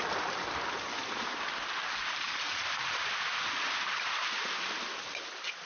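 Sea waves washing in: a steady rush that swells and then fades away, with two light clicks near the end.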